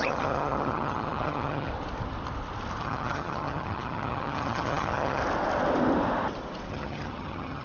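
Steady wind rushing over a moving rider's camera microphone, with low road noise beneath. The rush drops off sharply about six and a half seconds in.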